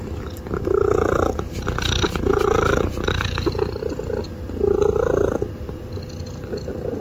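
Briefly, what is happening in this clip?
Domestic cat purring close to the microphone, fairly loud.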